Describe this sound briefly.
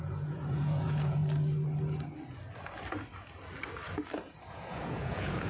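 Items being handled and rummaged through in a car trunk: plastic containers knocking, clatter and rustling.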